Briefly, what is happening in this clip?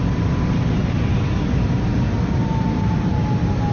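Running noise inside a Korail commuter electric train's passenger car: a steady low rumble from the wheels and track, with a faint whine slowly falling in pitch.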